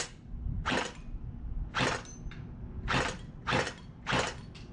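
ARES PPSh-41 electric-blowback airsoft gun firing single shots on semi-auto: six sharp cracks, the first three about a second apart and the later three closer together.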